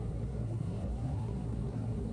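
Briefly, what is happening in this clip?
Several motorcycle engines idling and running at low speed as a group of bikes rolls in and stops, making a steady low rumble.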